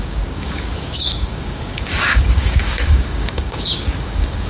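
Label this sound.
bird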